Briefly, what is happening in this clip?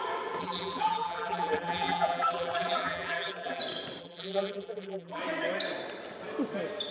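Basketball game on a hardwood court: the ball bouncing with players running, and players and coaches calling out, all echoing in a large, mostly empty gym.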